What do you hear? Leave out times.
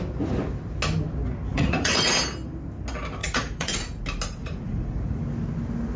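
Scattered metallic clicks and clinks of hand tools and parts on a scooter's rear brake and exhaust assembly, irregular.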